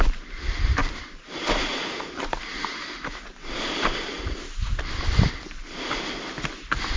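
A hiker breathing hard and rhythmically on the trail, with a breath about every second.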